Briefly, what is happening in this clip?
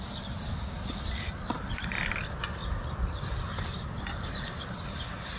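Aerosol spray-paint can hissing in long bursts that cut off and start again, over a steady low rumble.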